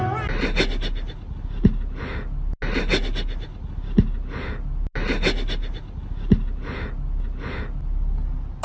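A cat sniffing, in short breathy bursts that come in small groups every couple of seconds, with a few faint clicks between them. Near the end a sudden, much louder burst of noisy sound cuts in.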